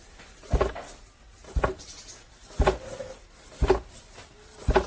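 Wooden pestle of a foot-operated rice-pounding beam (dheki) thudding down into rice in a floor mortar, five heavy thuds about a second apart, pounding the rice into flour.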